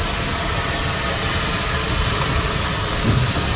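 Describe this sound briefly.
Steam locomotive moving slowly tender-first over pointwork: a steady hiss of steam escaping low by the cylinders over a low rumble of the running gear.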